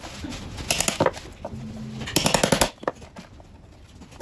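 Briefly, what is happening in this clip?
Claw hammer striking hard, woody chaga fungus lumps on a wooden board: groups of sharp knocks with short pauses between them.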